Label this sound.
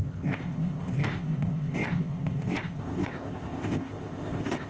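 car interior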